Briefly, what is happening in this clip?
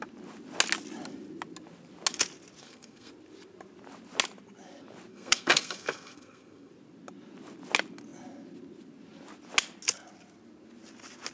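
A mini parang chopping through a green sapling stem about 3 cm thick.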